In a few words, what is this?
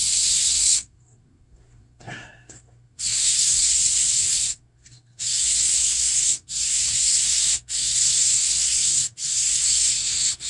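spray paint can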